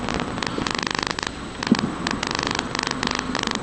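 Volkswagen R32 rally car heard from inside the cabin while braking into a bend. Its engine and drivetrain come through as a low buzzing in short pulsed bursts.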